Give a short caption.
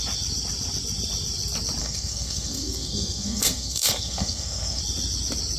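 Steady high insect chorus of crickets.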